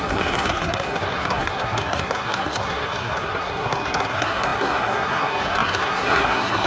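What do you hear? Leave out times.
Lionel model train rolling along its track: a steady rushing of wheels on rail with many small clicks, growing louder as it comes closer.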